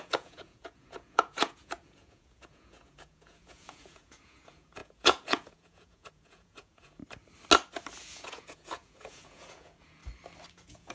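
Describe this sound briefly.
Sharp clicks and knocks of a screwdriver against the hard plastic release clips of a Toyota Yaris steering-wheel airbag as the airbag module is pried free.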